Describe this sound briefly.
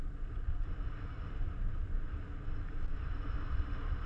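Mountain bike rolling over gravel and dirt, heard through an action camera's microphone: steady wind buffeting and tyre rumble.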